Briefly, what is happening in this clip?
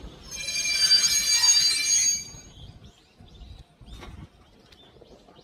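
Electric commuter train rolling past the platform.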